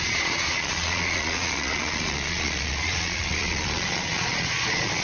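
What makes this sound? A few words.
pressure washer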